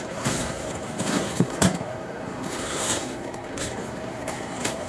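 Short crunching and scraping of snow from footsteps and snow shovels on a snow-covered deck, with a few sharp knocks about a second in and one near the end, over a faint steady hum.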